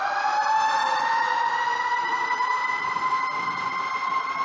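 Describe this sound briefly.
A siren wailing.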